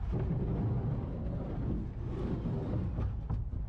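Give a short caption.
A plastic sit-on-top kayak is climbed out of at a floating dock and handled.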